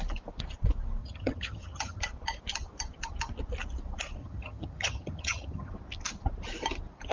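Close-up eating sounds of a person chewing a mouthful of rice and braised pork: a rapid, irregular series of short wet mouth and lip-smacking clicks.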